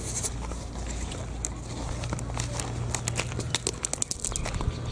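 Footsteps crunching on a gravel driveway: a run of short, irregular crunches, thickest in the second half, over a low steady hum.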